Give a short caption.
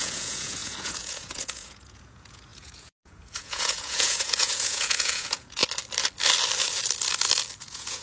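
Polished tumbled crystal stones clattering and clinking against each other as a hand stirs and scoops through a bowlful of them, in dense rapid clicks.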